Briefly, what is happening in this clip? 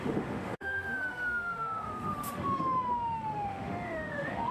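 Jet airliner passing low overhead, its engine noise sweeping slowly down in pitch.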